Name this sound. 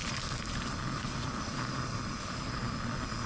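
camping stove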